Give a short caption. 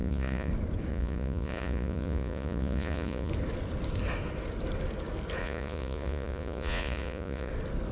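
Wind buffeting the microphone on a moving bicycle in the rain, over the wet rush of tyres and spray.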